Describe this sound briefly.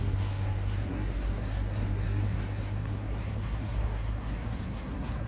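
A motor vehicle's engine running close by.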